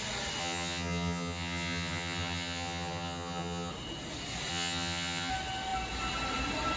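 New York City subway train running through an underground station, a steady rumble growing louder, with thin high whines setting in over the last couple of seconds.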